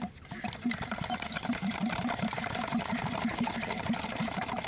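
Medicine powder being stirred briskly into water in a steel mug: a rhythmic sloshing and knocking of the stirrer against the metal, about four to five strokes a second.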